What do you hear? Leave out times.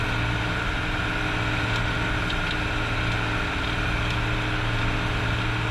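Outrigger fishing boat's engine running steadily while underway. A few short clicks or knocks sound over it.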